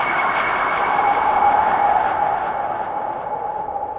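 A swelling whooshing drone, a noisy rush with two steady tones in it, that peaks a little under two seconds in and then slowly fades away.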